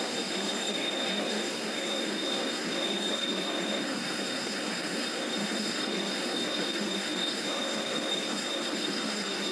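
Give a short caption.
Steady whirring of an air blower with several high-pitched whines held on one pitch, like the aeration blower that keeps a biofloc tank oxygenated.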